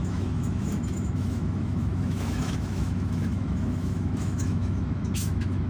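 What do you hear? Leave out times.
Steady low hum inside a standing passenger train, with a freight train of open wagons rolling slowly past on a far track. Scattered light clicks and knocks come through.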